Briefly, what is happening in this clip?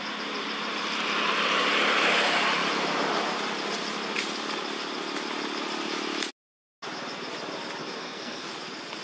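A vehicle passing by.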